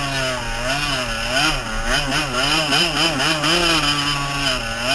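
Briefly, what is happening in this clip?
Suzuki RM 80 dirt bike's small two-stroke single-cylinder engine revving up and down over and over as the bike is ridden through snow.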